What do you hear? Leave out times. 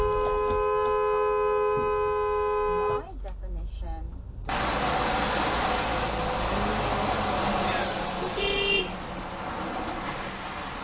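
A car collision: a loud crash impact.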